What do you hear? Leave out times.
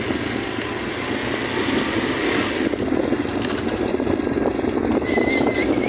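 Motorcycle engine running steadily as it rides along a concrete road, mixed with wind on the microphone.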